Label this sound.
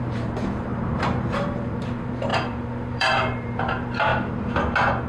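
hand tools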